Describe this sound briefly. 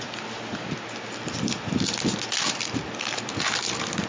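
Trading card packs of 2013 Panini Prestige football being torn open by hand.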